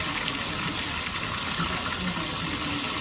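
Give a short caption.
White snapper frying in hot oil in a skillet, a steady, even sizzle.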